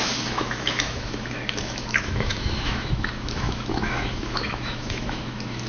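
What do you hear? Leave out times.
Close-miked eating of a seafood boil: chewing and biting, with scattered short wet clicks and smacks.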